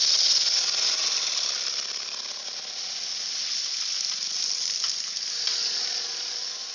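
Water hissing and splashing as motorcycles ride through a shallow ford: loudest at the start as one bike ploughs through, easing off, then building again as a second bike crosses. A sharp tick about five and a half seconds in.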